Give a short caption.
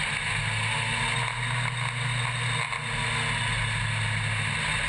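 Onboard sound of an autocross racing buggy's engine running hard at racing speed, its pitch stepping up and down with throttle and gear changes.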